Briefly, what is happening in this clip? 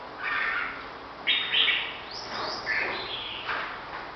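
Caged songbirds singing.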